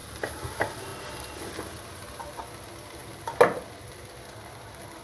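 Wooden spatula stirring cooked rice into fried vegetables and egg in an aluminium pot, with soft scrapes and light taps against the pot. There is one sharper knock about three and a half seconds in.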